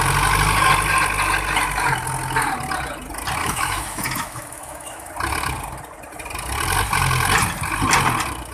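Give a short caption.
A farm tractor's diesel engine running hard under heavy load as it strains to pull a trolley heaped with sand through soft ground.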